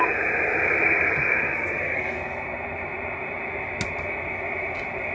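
Steady hiss of an Icom IC-7300 receiver on sideband with no signal coming in, cut off sharply above like a narrow sideband filter, easing slightly in level. A faint click about four seconds in.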